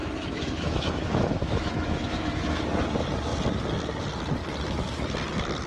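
Propeller engines of vintage biplanes flying past low, a steady drone of piston engines.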